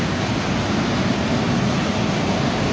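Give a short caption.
Flood-drying equipment running: air movers and heat-drying blowers give a constant rushing of air, heaviest in the low end, with no change in level.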